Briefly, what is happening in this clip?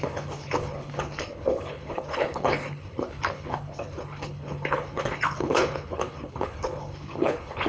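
Close-up eating sounds of a man chewing and biting on a chicken drumstick and mouthfuls of khichuri and chicken curry eaten by hand: many short, irregular mouth clicks and chewing noises. A faint steady low hum runs underneath.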